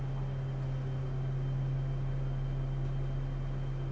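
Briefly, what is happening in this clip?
Simulated diesel engine of a Dennis Dart single-deck bus idling in the OMSI bus simulator, a steady low hum that does not change.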